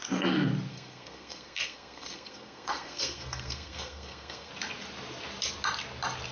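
A forkful of noodles slurped into the mouth about half a second in, the loudest sound here. It is followed by scattered sharp clicks of a metal fork against the serving tray as more noodles are gathered.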